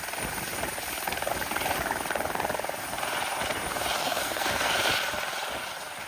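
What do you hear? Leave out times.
A light single-engine helicopter with an enclosed tail rotor runs up on the ground: a steady turbine whine with rotor chop, growing louder.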